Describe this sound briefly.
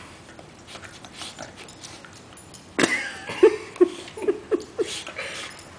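Small dog squirming and rolling on its back on a carpet rug, the rug scuffing under it.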